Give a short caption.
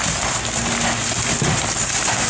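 Hoofbeats of a horse trotting on the soft dirt of a riding arena, a run of irregular dull thuds.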